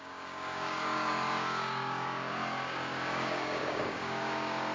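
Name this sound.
engine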